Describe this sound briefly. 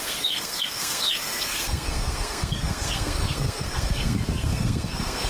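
Chickens calling.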